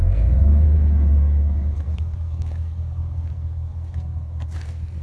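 Plow truck's engine and drivetrain rumbling low, swelling during the first two seconds and then settling to a steady drone. A few faint clicks come near the end.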